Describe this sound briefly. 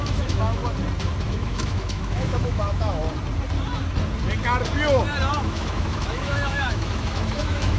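Large truck engine idling with a steady low rumble, under the voices of people talking.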